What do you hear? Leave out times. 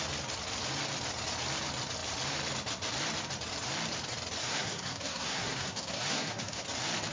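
Supercharged nitro-burning drag boat engine running at idle through open pipes: a loud, lumpy cackle.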